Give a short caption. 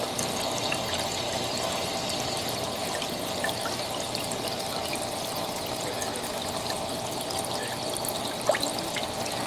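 Aquarium water trickling and splashing steadily at the churned surface, with faint small ticks scattered through it.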